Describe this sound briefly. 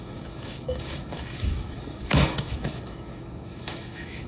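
Hands working risen yeast dough in a glass bowl and rolling off dough balls: soft, quiet handling noises and light taps throughout.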